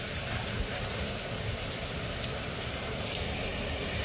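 A buñuelo's thin wheat dough frying in hot lard and oil: a steady sizzle with a few small pops.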